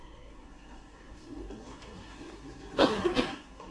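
A faint low murmur, then about three seconds in a short, loud vocal burst from a person lasting under a second.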